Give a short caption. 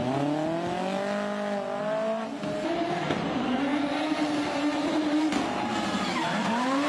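Audi Sport Quattro S1's turbocharged five-cylinder engine revving hard, its pitch rising and falling again and again as the car is driven sideways. Tyres squeal under the slides.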